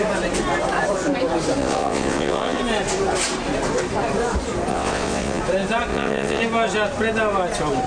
bratislava, market at zilinska street - market atmosphere VII